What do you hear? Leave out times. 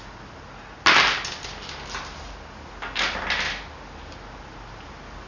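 Mahjong tiles clacking and clattering in about five separate bursts.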